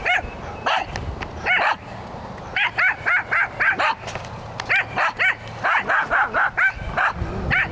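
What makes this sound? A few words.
dog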